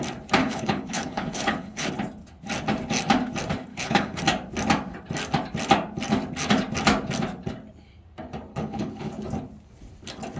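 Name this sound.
ratchet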